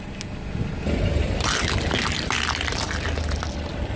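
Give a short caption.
A car tyre rolling slowly over small objects and crushing them, with clusters of cracking and crunching over a low rumble.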